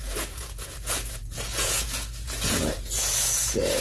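Purple paper wrapping crinkling and tearing as a small beeswax candle is unwrapped by hand. It comes as a series of short rustles, loudest about three seconds in.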